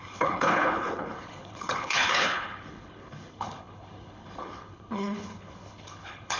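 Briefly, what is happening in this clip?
A utensil clinking and scraping against a dish in separate bursts.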